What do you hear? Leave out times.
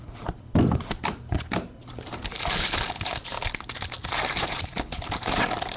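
Foil trading-card pack wrapper being torn open and crinkled by hand. A few separate clicks come first.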